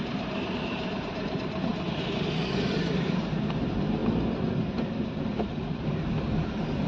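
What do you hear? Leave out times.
Road traffic heard from a moving vehicle: a steady rumble of engines and tyres.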